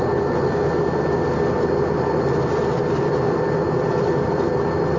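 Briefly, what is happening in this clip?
Steady cabin noise inside an Airbus A321 airliner in flight: engine and airflow noise, with a faint steady high whine over it.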